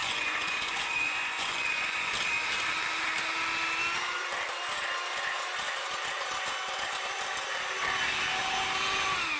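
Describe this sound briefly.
Electric hand mixer running steadily as its beaters mash boiled cauliflower in a metal pot.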